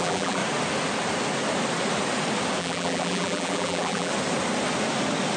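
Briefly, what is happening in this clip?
Torrential tropical rain pouring down steadily: a dense, even hiss of heavy rainfall with no letup.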